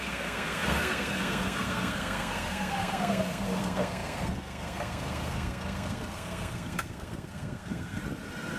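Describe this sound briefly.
Komatsu FG20ST-16 propane forklift's four-cylinder engine starting and revving up and down.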